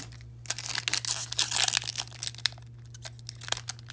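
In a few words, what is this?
foil wrapper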